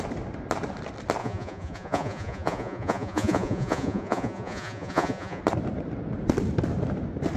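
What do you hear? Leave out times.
Many aerial fireworks going off at once: a dense, irregular string of sharp bangs and crackles with no break.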